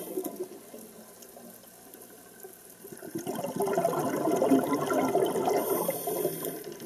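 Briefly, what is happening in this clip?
Sea water sounds.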